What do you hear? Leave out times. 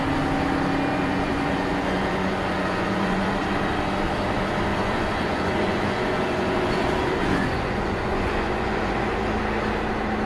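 Ikarus 280 articulated bus's diesel engine and ZF Ecomat automatic gearbox running, heard from inside the bus.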